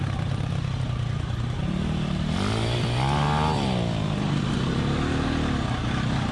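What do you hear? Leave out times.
Husqvarna 300 two-stroke dirt bike engine running under the rider, its revs rising and falling with the throttle over rough single track.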